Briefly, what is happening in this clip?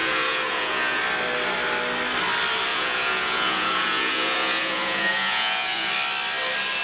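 Automatic back-knife wood lathe cutting a spinning wooden stick: a loud, harsh cutting noise over a whine that drifts in pitch as the long knife shears the blank.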